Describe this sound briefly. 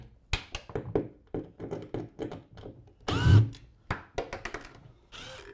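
Knocks and clatter of items being handled.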